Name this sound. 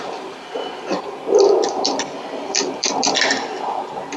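clicks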